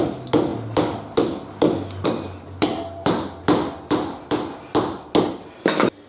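Rubber hammer striking a motorcycle tyre's sidewall in a steady run of dull knocks, about two to three a second, working round the wheel to break the tyre bead from the rim. The knocks stop near the end.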